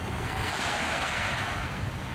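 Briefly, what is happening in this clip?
Small waves washing onto a pebble shore, with wind rumbling on the microphone.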